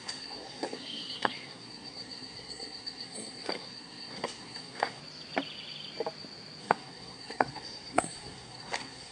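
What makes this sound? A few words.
footsteps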